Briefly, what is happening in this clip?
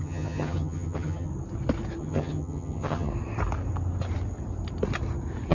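Footsteps on a gravel path at an irregular walking pace, with a sharp click now and then.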